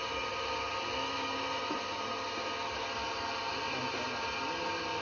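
Electric meat grinder running steadily under load, its motor and auger pushing a thick paste through the plate, giving a constant hum with several steady pitched tones. A voice starts near the end.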